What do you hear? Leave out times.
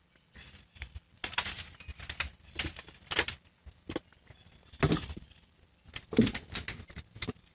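Water dripping and splashing off a collapsible mesh fish-and-shrimp trap as it is hauled up out of the canal. Scattered taps and knocks come from the trap's frame and mesh against the wooden boat.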